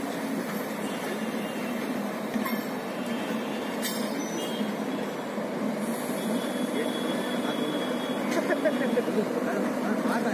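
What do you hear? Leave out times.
Humsafar Express passenger coaches rolling slowly past on the rails as the train pulls out, giving a steady rumble of wheels on track.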